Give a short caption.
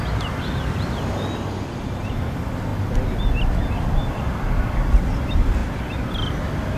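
Outdoor background.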